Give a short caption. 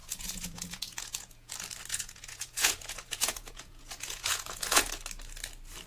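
Foil wrapper of a Panini Certified football card pack being torn open and crinkled.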